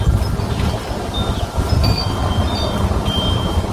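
Wind chimes ringing faintly now and then, a few short high notes at different pitches, over a low steady rumble of outdoor background noise.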